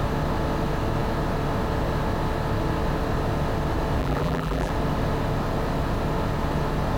Rijeka, Croatia - Warming Machine
EM 172 (AB60) -> PCM D50